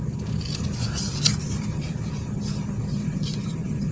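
Scissors cutting patterned paper: a few faint, short snips over a low steady hum.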